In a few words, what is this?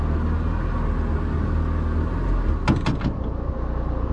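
vehicle engine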